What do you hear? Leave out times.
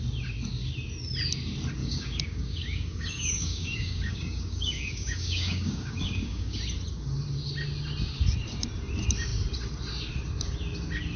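Several birds singing and chirping, many quick downward-sweeping notes overlapping, over a steady low rumble.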